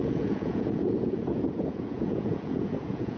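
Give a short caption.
Wind on a compact camera's built-in microphone: a low rumble that rises and falls in gusts.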